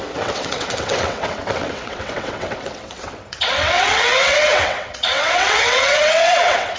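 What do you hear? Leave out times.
Cordless paddle mixer running in a bucket of cornice adhesive.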